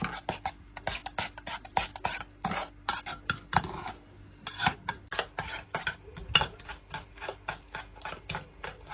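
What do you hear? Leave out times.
Metal spoon beating eggs and chopped green onion in an enamel bowl, clinking against the bowl's sides in quick repeated strokes.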